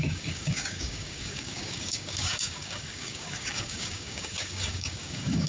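Hands handling a plastic fashion doll and a fabric doll dress: faint cloth rustling with a few small, sharp clicks of plastic.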